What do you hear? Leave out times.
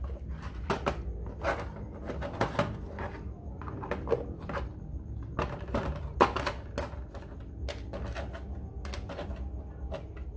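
Small parts being handled on a workbench: irregular clicks and rattles of LEDs and small metal hardware in clear plastic tubs, with the tubs and lid knocked and set down.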